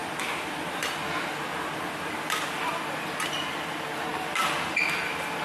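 Badminton rally: rackets striking the shuttlecock with about six sharp cracks spaced roughly a second apart, the last two the loudest.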